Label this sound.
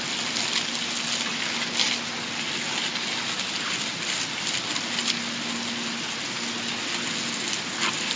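garden hose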